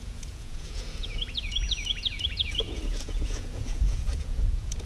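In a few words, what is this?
bird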